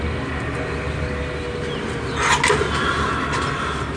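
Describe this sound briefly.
Scattered light clicks and clacks of a .22 Norica Omnia ZRS break-barrel air rifle being handled between shots as it is cocked and a pellet is loaded.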